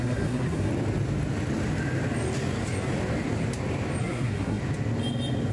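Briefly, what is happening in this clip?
A vehicle engine running steadily.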